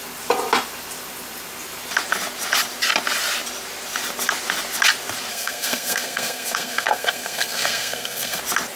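Wooden rolling pin rolling out dough on a floured wooden board, a series of light sharp clicks and taps as the pin knocks against the board. Two louder knocks come about half a second in.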